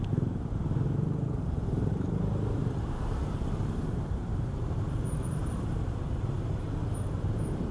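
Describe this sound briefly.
Slow, congested street traffic of motor scooters and cars: a steady low rumble of engines creeping along in a jam.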